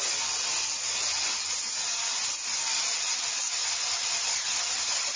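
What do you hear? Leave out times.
Electric stick blender with a whisk attachment running steadily as it whisks a thick lime pie filling in a stainless steel bowl.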